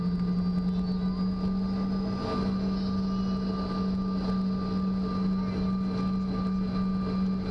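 Cabin sound of a Bombardier CRJ200 regional jet taxiing, its rear-mounted General Electric CF34 turbofans running steadily: a constant low drone with a steady whine above it.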